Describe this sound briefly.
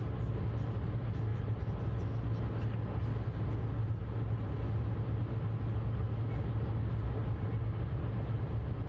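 Car cabin noise at motorway speed: a steady low drone from the engine and the tyres on the road, unchanging throughout.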